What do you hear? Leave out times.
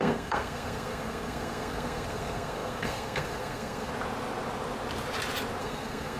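Steady hum of many honey bees from an open hive, with a handful of sharp wooden knocks as hive parts are handled and set down.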